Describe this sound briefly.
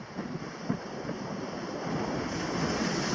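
Choppy sea surf washing against the boulders of a stone jetty, with wind buffeting the microphone.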